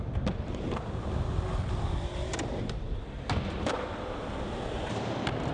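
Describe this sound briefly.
Skateboard wheels rolling on concrete ramps and flat ground, broken by repeated sharp clacks and thuds of tail pops, board flips and landings.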